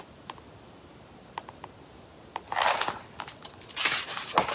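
Paper page of a picture book being turned, giving two soft rustles, one about three seconds in and another a second later, after a few faint ticks.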